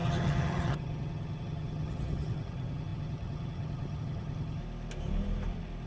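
Mini excavator's engine running. About half a second in, the sound drops abruptly to a quieter steady hum, and the engine note shifts briefly near the end.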